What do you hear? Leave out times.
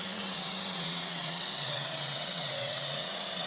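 Limited Pro Stock pulling tractor's turbocharged diesel engine at full throttle during a pull.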